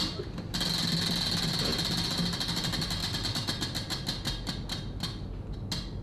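Prize wheel spun by hand: its pointer clicking rapidly over the pegs, the clicks slowing steadily until the wheel stops about six seconds in.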